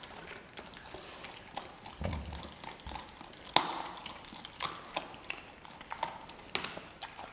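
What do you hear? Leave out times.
Two dogs tugging at and chewing a whole raw turkey on a tile floor: irregular wet chewing and tearing sounds, with clicks and taps of teeth and claws.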